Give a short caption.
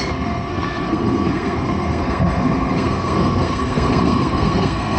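LPG gas burner running with a steady rushing noise.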